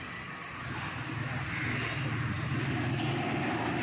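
A low, steady mechanical hum that grows louder over the first three seconds.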